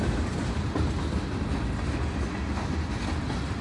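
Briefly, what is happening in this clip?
Freight train's tank cars and covered hopper cars rolling past: a steady rumble with the clickety-clack of wheels clicking over the rail joints.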